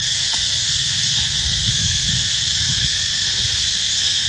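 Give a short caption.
Steady, unbroken high-pitched drone of a forest insect chorus, over a low uneven rumble.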